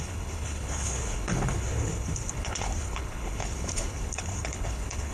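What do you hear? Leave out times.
Scattered light clicks and taps of a cup-type filter wrench being fitted and worked on a diesel fuel filter housing.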